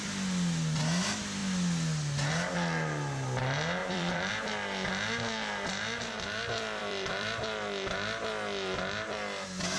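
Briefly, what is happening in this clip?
Toyota GT86's 2.0-litre flat-four engine being revved through an aftermarket valve-controlled exhaust with Akrapovic tips.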